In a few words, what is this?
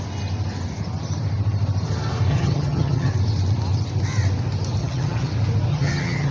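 diesel locomotive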